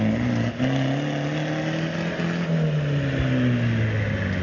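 Modified off-road 4x4's engine under throttle as it drives across a dirt course: the engine note climbs over the first couple of seconds, holds, then drops back toward the end.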